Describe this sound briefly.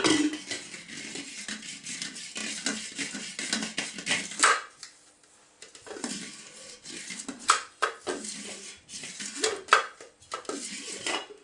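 Thin steel cylinders from a homemade Stirling-engine generator scraping and clinking against each other and the metal base as they are handled and fitted together, in irregular bursts.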